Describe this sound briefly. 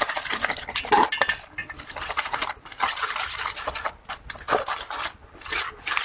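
Wire whisk scraping and rattling against a stainless steel bowl in quick repeated strokes with brief pauses, stirring flour into an egg-yolk mixture to make cake batter.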